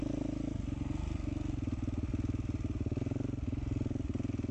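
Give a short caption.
Beta 390 RR Race Edition's four-stroke single-cylinder engine running at a fairly steady, low-to-mid engine speed while riding a trail, heard close up from the rider's camera.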